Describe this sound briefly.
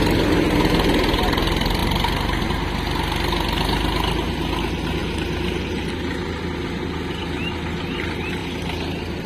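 Sonalika tractor's diesel engine running steadily.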